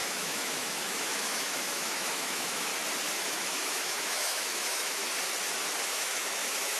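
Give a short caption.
High-pressure water jet from a pressure washer lance blasting paving slabs: a steady, loud hiss of spray on stone.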